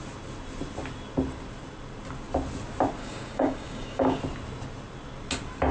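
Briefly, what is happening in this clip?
Wooden rolling pin rolling dough out thin on a wooden board, with a string of light, irregular wood-on-wood knocks as the pin is pressed and rolled back and forth.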